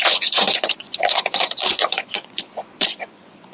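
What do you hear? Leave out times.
A person chewing and biting crunchy food close to the microphone, in irregular bursts of crunching with short pauses between them.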